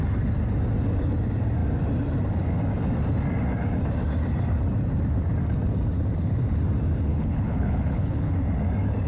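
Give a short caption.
Double-stack intermodal container train passing close by: a loud, steady rumble of well cars rolling over the rails, heaviest in the bass.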